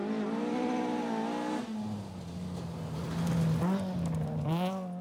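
Rally car engine at full throttle as the car approaches on a gravel stage and passes close by. The revs climb, drop sharply about two seconds in, then run hard again, loudest as the car goes past about four seconds in, with brief lifts just after.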